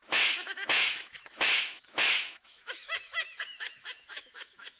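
Four short, loud swishing bursts in quick succession, followed about three seconds in by a run of high-pitched giggling laughter.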